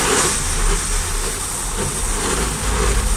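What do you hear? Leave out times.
Fibre being worked on a large hand-cranked drum carder: short rubbing, tearing strokes as the fibre is pulled and laid on.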